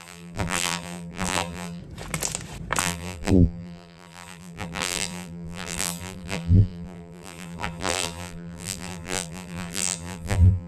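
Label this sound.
slime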